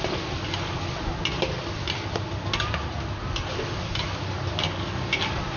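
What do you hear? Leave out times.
Stir-frying in a large steel wok: two metal spatulas scrape and clink against the pan in irregular sharp strokes while sliced mushrooms and meat sizzle steadily in the oil.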